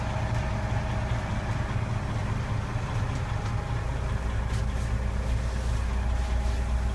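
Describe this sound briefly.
Detroit Diesel DDEC 370 hp truck engine idling steadily, heard from inside the cab.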